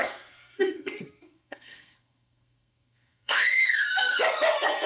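A toddler's short, sharp vocal noises, then, after a pause, a loud high-pitched laugh that breaks into quick pulses during the second half.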